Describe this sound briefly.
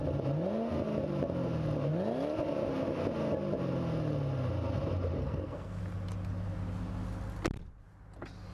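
2008 Ford Mustang GT California Special's 4.6-litre V8 idling and being free-revved through its stock dual exhaust, heard from behind the car: about eight blips of the throttle, each rising and dropping back to idle.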